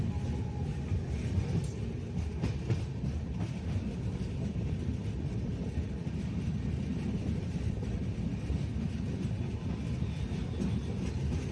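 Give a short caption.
Passenger train running on the rails, a loud steady rumble with the clickety-clack of wheels over the track.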